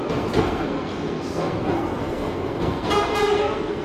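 New York City subway 7 express train running into an underground station, heard from inside the car: a steady rumble and rattle of wheels on the track. About three seconds in, a short high tone with several overtones sounds over it for about half a second.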